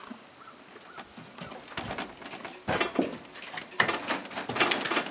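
A filly's hooves stepping and shuffling on the bedded floor of a horse trailer. It is a scatter of knocks and rustles that gets busier and louder from about one and a half seconds in, as she moves toward the door.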